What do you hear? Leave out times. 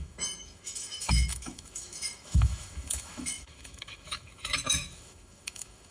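Metal parts of a 1947 South Bend lathe saddle and a screwdriver being worked by hand.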